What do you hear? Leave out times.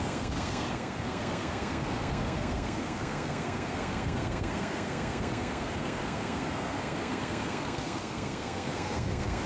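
Budhi Gandaki river rushing through white-water rapids, a steady noise of fast water, with wind buffeting the microphone now and then.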